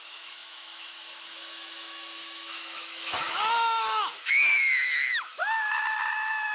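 Circular saw mounted on a CNC machine cutting plywood: a rising cutting noise, then the motor whine drops sharply and recovers several times as the blade binds in the panel, which lifts and splits. Near the end the motor's pitch falls away as it winds down.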